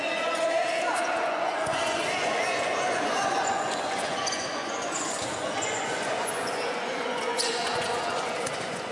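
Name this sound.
futsal game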